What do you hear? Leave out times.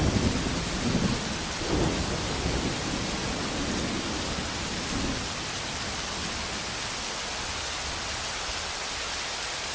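Heavy monsoon rain pouring steadily, a constant hiss, with deep rolls of thunder swelling and fading a few times.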